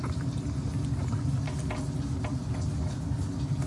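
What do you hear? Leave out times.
A steady low rumble that does not change, with a few faint scattered ticks above it.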